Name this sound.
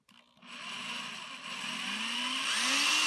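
electric drill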